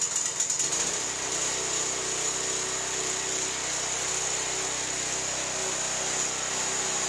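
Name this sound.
small engine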